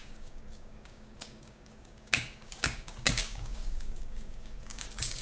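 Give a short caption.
Foil trading-card pack wrapper crinkling and tearing as a pack is opened and cards are handled.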